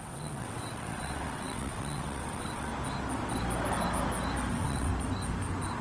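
Insects chirping in a steady rhythm outdoors: a high, rapid pulse about five or six times a second and a lower chirp about twice a second. A soft rushing noise swells up around the middle and eases off again.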